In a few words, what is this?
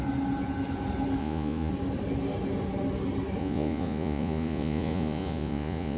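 train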